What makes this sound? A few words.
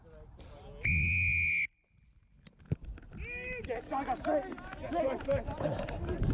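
referee whistle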